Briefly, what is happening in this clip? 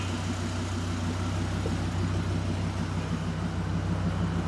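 Dodge Viper RT/10's 8.0-litre V10 idling steadily as the car creeps out of the shop at walking pace, with no revving.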